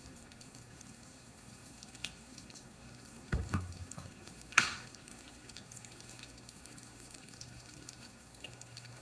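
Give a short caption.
Butter melting and bubbling faintly in a non-stick saucepan, with a few sharp clicks and knocks of a knife and bottle against the pan.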